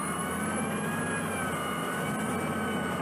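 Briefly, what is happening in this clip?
A 2006 Orion VII CNG transit bus's drivetrain, with a Cummins C Gas Plus engine and Voith DIWA D864.3 transmission, working under way.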